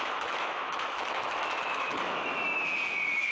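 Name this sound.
fireworks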